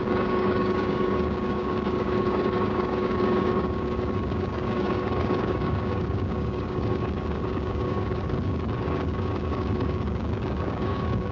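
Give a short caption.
Steady drone of a helicopter's engine and rotor heard from inside the aircraft.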